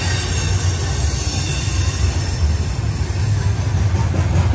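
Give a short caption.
Double-stack container freight train rolling past: a steady low rumble of wheels on rail.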